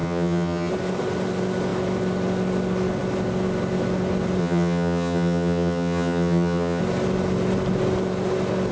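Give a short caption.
Centurion Typhoon wakeboard boat's inboard engine running steadily at towing speed, a constant hum over the rush of water churned up in its wake.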